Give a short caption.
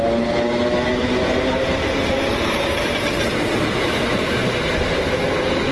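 Class 321 electric multiple unit pulling away and accelerating past.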